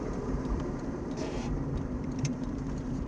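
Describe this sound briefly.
Steady in-cabin noise of a car driving on wet asphalt: a low engine hum under the hiss of tyres on the wet road, with a few faint ticks.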